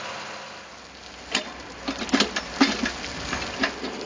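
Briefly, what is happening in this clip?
Excavator engine running while soil and gravel pour out of its bucket.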